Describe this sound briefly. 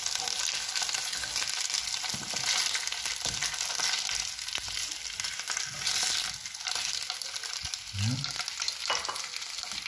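Breaded chicken breasts sizzling and crackling in shallow oil in a nonstick frying pan, with a wooden spatula scraping and tapping against the pan as the pieces are turned.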